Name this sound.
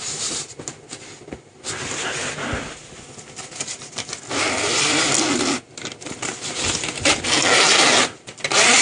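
zipper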